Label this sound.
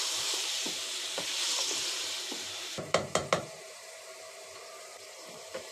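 frying onions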